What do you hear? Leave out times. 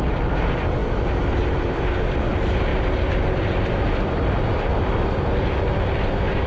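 Motorcycle running steadily on the road with heavy wind buffeting the microphone, a constant dense rumble.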